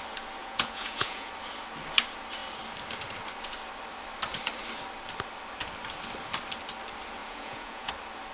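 Computer keyboard typing: irregular, scattered keystrokes over a steady background hiss.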